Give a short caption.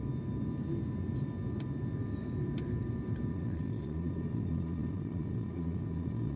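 Steady engine drone heard inside an airliner's passenger cabin on its approach to land: a deep, even rumble with a few thin, steady whining tones above it.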